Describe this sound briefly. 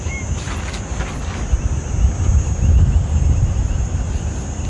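Gear being carried and set down in a tent: footsteps, rustling and irregular knocks and clicks of items being handled. A steady, faint, high insect chirring goes on behind it.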